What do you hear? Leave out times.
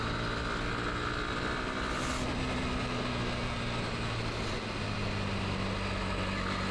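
Bajaj Pulsar NS160's single-cylinder engine under way on the move. Its pitch rises and falls as the throttle opens and closes.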